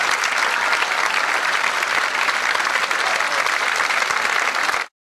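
Audience applauding steadily, then cut off suddenly about five seconds in.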